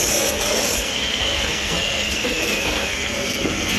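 Steady building-site machine noise, with a faint whine that slowly falls in pitch.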